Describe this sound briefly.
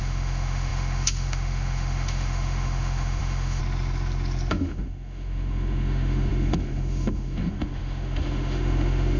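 Backhoe's diesel engine idling steadily, with light metallic taps from a hammer and punch on the bucket teeth.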